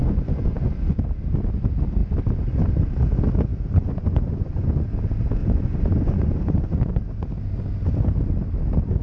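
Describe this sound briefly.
Wind buffeting the microphone of a motorcycle-mounted camera, over the low running of a BMW R1200GS Adventure's flat-twin boxer engine.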